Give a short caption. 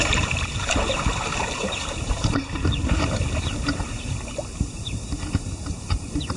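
Kayak paddle blades dipping and splashing in calm water, with water lapping.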